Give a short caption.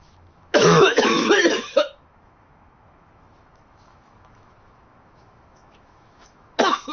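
A man coughing in three fits.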